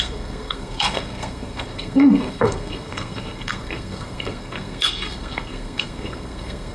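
Close-miked chewing and biting of crisp salad: scattered sharp crunches and wet mouth clicks, the loudest about five seconds in, with a short hum of the voice about two seconds in.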